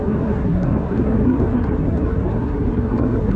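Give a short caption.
A car driving, heard from inside the cabin: a steady engine and road rumble with most of its weight low down.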